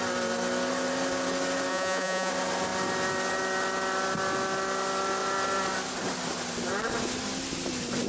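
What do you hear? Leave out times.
2006 Mini Cooper S JCW's supercharged four-cylinder engine, heard from inside the cabin, running hard at high revs with its pitch slowly climbing.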